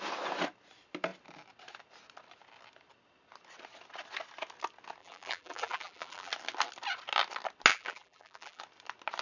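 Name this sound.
plastic bag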